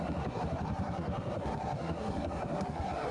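Motorcycle engine idling steadily with a fast, even pulsing beat.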